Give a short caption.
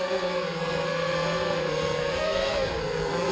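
Brushless motors and three-blade 5-inch propellers of an FPV racing quadcopter (Emax 2505 2300kv motors) whining, heard close up from the onboard camera.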